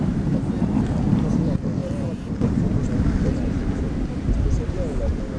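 Wind buffeting the microphone: a steady, uneven low rumble, with faint voices in the background.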